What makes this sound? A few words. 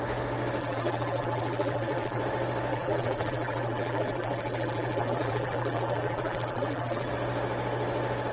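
sewing machine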